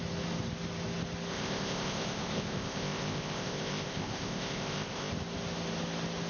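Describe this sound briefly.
Motorboat engine running with a steady hum over the rush of water and wind on the microphone.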